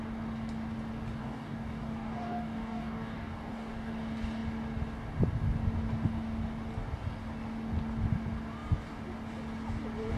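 A steady low hum over a background rumble. Wind buffets the microphone in gusts about halfway through and again near the end.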